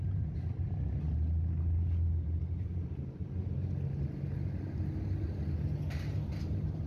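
Low, steady rumble of street traffic, with a brief louder hiss about five and a half seconds in.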